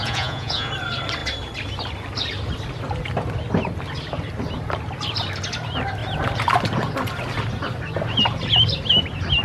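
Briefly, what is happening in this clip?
Ducklings peeping, in quick runs of short high calls, over small splashes and dabbling in shallow water.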